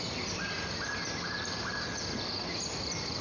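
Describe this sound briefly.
Rainforest ambience: a steady, fast-pulsing insect chorus with a high insect whine and scattered short bird chirps.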